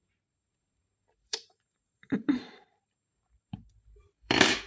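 Short clicks and knocks from handling a metal dental wax carver and the blocked-out tooth while working blue wax: a sharp click about one and a half seconds in, a few more in the middle, and the loudest, a brief knock, near the end.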